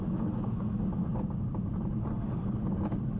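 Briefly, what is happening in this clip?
Vekoma Family Boomerang coaster train running down its drop and through the curves: a steady loud rumble of wheels on the steel track mixed with wind on the microphone.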